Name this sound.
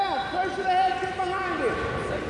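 crowd shouting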